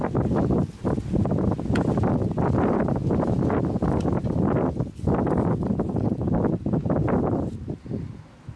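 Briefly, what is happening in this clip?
Close, irregular rustling and crackling of hands working potting soil and handling thin plastic seedling pots.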